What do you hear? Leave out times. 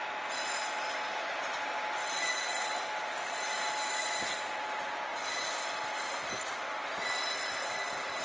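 Passenger train rolling slowly out of the station, heard from on board.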